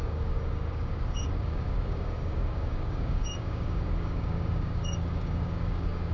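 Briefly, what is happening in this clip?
Car engine and tyre noise heard inside the cabin at motorway speed, a steady low hum.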